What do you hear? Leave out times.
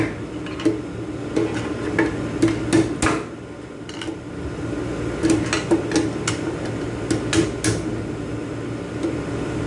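Screwdriver tips prying and tapping on the steel return spring and its lock inside an aluminium Hyundai A6GF1 six-speed automatic transmission case: a run of irregular sharp metal clicks and knocks. The spring has to be knocked down to release it from the lock holding the low-reverse piston.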